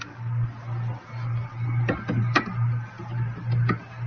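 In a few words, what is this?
mouse click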